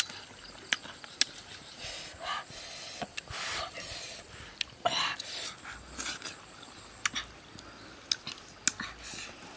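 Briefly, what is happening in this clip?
Close-up eating sounds of a person eating grilled fish with his fingers: irregular wet chewing, lip-smacking and mouth clicks.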